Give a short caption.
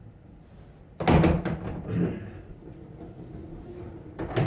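Pool balls on a pool table.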